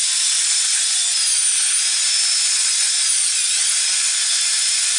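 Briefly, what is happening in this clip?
Cordless drill spinning a coarse, about 40-grit tire-buffing tool against the inside rubber of a truck tire, grinding it smooth to prepare a spot for a patch.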